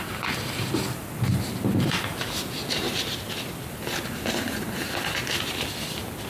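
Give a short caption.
A sheet of origami paper being folded and creased by hand.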